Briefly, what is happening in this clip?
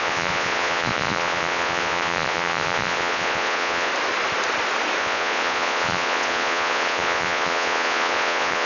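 Wood campfire burning in a metal fire pit.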